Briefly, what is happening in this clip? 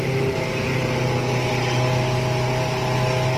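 Off-road vehicle's engine running while driving, its note shifting up and down as engine speed changes.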